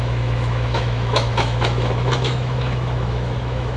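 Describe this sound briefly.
A steady low mechanical hum throughout, with scattered short light clicks over it.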